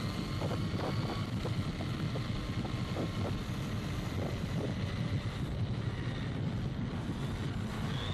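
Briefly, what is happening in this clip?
Onboard sound of a Kyosho Mini Inferno 1:16 electric buggy on asphalt. A steady rush of tyre and wind noise runs under the whine of its Novak Mongoose brushless motor and gears, with small ticks from the road surface.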